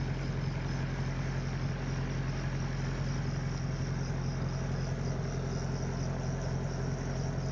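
Ferguson FE35 tractor engine running at a steady, unchanging speed, a constant low hum with no revving.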